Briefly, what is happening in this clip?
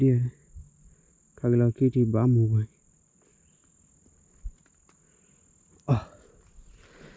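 Insects singing in one steady, unbroken high-pitched tone.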